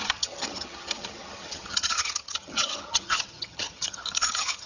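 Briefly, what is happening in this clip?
Eating shell-on raw seafood in a spicy marinade: repeated crunches and cracks of shell being bitten, mixed with wet chewing, on and off throughout.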